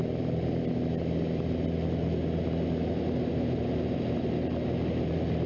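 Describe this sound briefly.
Pitts S-2A biplane's four-cylinder Lycoming engine and propeller running steadily, heard from inside the cockpit.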